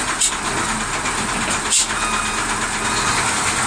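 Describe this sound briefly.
KAMAZ dump truck's diesel engine running steadily at idle.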